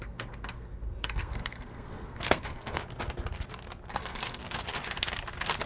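A few small clicks as a RAM stick is worked out of a laptop's memory slot. From about two and a half seconds in, the dense crinkling of a metallic anti-static bag being handled, loudest in the last two seconds.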